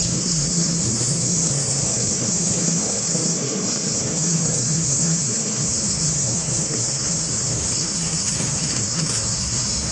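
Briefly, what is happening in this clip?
Steady, high-pitched insect chorus, unbroken throughout, over a low steady hum.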